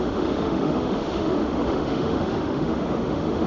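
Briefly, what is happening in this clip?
Twin-engine RC plane in flight, heard from its onboard camera: the propellers' steady drone over a dense rush of air.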